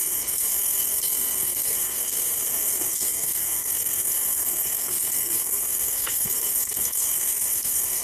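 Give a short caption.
Gas welding torch flame hissing steadily while aluminium filler rod is melted onto a cast aluminium engine casing, with small irregular crackles.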